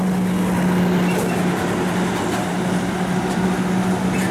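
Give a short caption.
Road traffic with a steady low engine hum from vehicles on the street, mixed with people's voices.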